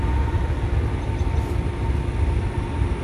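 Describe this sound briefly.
Low, steady rumble of distant jet airliner engines, with a faint steady whine above it.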